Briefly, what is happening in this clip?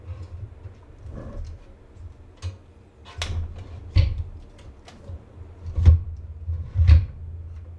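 A graphics card being fitted by hand into a PC case: scattered clicks, knocks and scrapes of the card, bracket and case parts.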